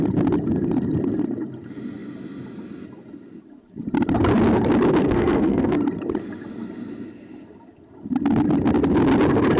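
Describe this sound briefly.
Scuba diver breathing through a regulator underwater.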